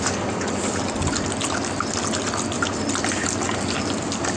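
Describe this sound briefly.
Stray dog eating wet rice and broth from a tray: a steady run of wet lapping and smacking made up of many small clicks.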